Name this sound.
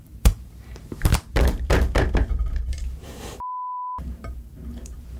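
jelly ball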